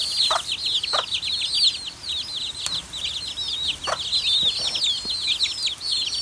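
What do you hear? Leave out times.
A brood of young chicks peeping continuously: many rapid, high-pitched peeps overlapping.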